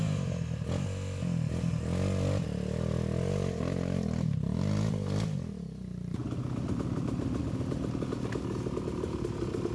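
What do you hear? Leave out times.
Dirt bike engine running and revving up and down at low trail speed, with knocks and clatter from the bike working over rough ground.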